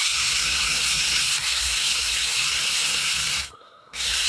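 Two small electric M motors of a Mould King Tatra T813 building-block model whining as they drive its steering through a slip clutch and plastic gears. They run steadily for nearly four seconds, stop briefly, then start again near the end.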